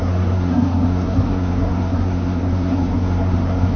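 Steady low electrical hum with an even hiss, the background noise of the recording.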